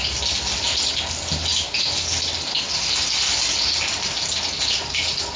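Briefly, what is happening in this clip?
Batter-coated stuffed green chillies deep-frying in hot oil in a kadai.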